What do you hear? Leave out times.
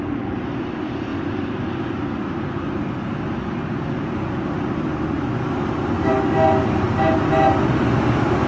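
A train approaching and passing.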